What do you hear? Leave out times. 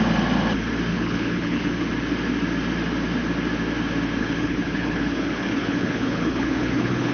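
Class 222 Meridian diesel multiple unit's underfloor Cummins diesel engines running under power as the train draws away along the platform.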